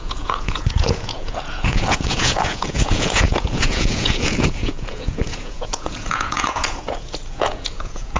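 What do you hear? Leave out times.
Close-miked crunching and chewing of a white slate bar: repeated crisp bites and grinding chews.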